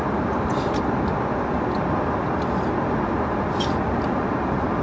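Steady cabin noise of an Airbus A330-300 airliner in flight: an even rush of engine and airflow noise, with a few faint light clicks.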